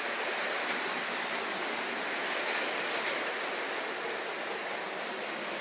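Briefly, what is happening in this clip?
Lego trains running on plastic track: a steady rushing rattle of wheels with no distinct tones, swelling slightly a few times.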